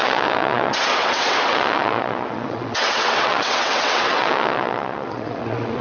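Pistol-caliber carbine fired repeatedly, in several strings of shots that start at the beginning, about half a second in, about two and a half seconds in, and near the end. Each shot echoes loudly and fades slowly in the large indoor range.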